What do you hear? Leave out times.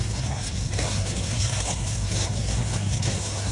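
Wet squishing and plastic rustling of a plastic-gloved hand mixing cellophane noodles in a bowl, over a steady low hum.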